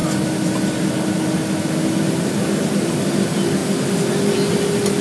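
Boeing 757-200 engines running at taxi power, heard inside the cabin as a steady drone. A hum within it steps up slightly in pitch about three seconds in.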